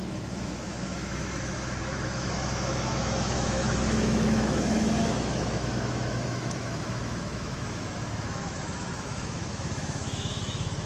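A motor vehicle's engine running and passing by, a low drone that swells to its loudest about four and a half seconds in and then fades away.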